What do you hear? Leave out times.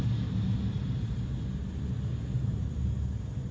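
A distant aircraft passing.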